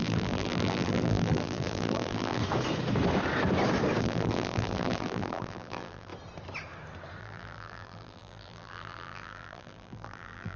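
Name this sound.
explosion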